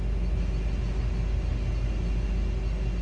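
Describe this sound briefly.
A diesel engine running steadily, a continuous low rumble with a constant hum over it.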